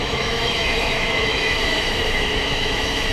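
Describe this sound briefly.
A train running on rails: a steady rumble with several held, slightly wavering tones over it.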